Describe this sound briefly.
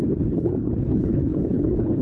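Wind buffeting the microphone.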